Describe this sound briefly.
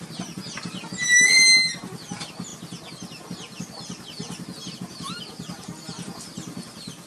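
Chickens clucking, with many quick high-pitched chirps throughout.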